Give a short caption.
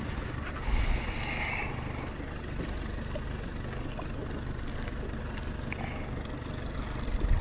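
Boat under way at trolling speed.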